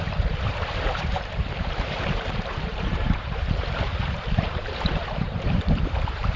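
Wind buffeting the microphone in uneven gusts, over a steady rushing noise.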